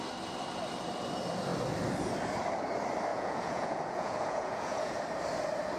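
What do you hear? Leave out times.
Mark 3 passenger coaches passing through the platform at speed.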